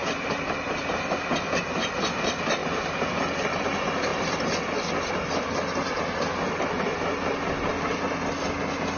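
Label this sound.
excavator engine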